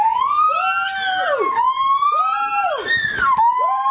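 Gibbon calling: long sliding whoops that rise and fall in pitch, overlapped by a string of short arched hoots.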